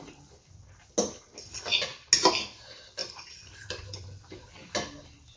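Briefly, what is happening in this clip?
Metal fork scraping and clinking against a ceramic plate as food is gathered up, in many sharp irregular clicks.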